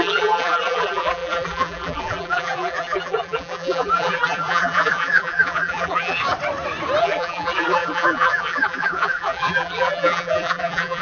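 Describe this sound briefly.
People laughing.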